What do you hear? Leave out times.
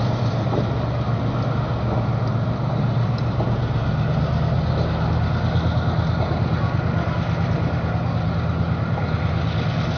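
EMD SW1500 diesel switcher locomotive running with the excursion train as it departs: a steady low engine drone.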